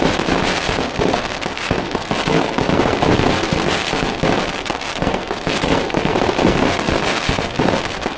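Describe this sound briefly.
Fireworks going off in a continuous barrage of many overlapping bangs and crackles, swelling and easing slightly in loudness without a break.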